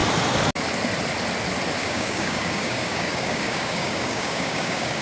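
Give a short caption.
Small mountain stream rushing and cascading over rocks in a steady rush of water.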